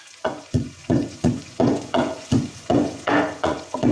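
Pestle pounding whole spices (coriander seeds, cumin and fenugreek seeds) in a wooden mortar to crush them coarsely. The strikes are steady, about three a second, each a dull knock with a short woody ring, and they start about half a second in.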